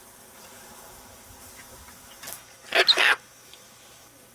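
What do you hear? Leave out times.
Cockatoo squawking.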